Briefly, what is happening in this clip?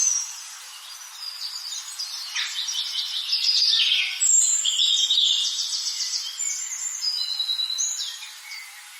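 Songbird singing in long phrases of rapid high trills and chirps, with short pauses between phrases.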